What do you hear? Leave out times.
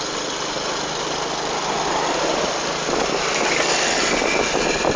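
Motorcycle engine running steadily while riding, under a constant rush of wind and road noise, with several louder swells as the noise rises and falls.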